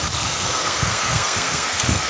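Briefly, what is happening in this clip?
Steady hiss of light rain falling through tree leaves, with irregular low gusts of wind buffeting the microphone and a thin steady tone running underneath.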